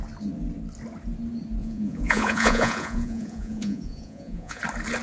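Water splashing in two bursts, about one and a half seconds in and again near the end, as a hooked fish is brought in at the bank for the landing net.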